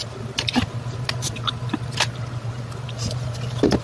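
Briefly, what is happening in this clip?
A person eating spicy instant noodles: scattered small clicks and chewing sounds.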